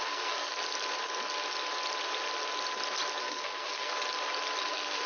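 Potato-dough fries deep-frying in hot oil, a steady bubbling sizzle with fine crackling. A thin steady tone sits underneath.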